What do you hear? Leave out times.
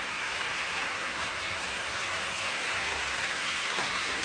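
OO gauge model trains running on the layout's track: a steady whirring hiss of motor and wheels on rail, with occasional faint clicks.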